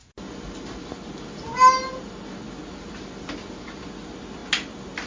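A domestic cat meows once, a short call that rises and falls, about one and a half seconds in. Near the end come two sharp clicks as it paws at a door handle.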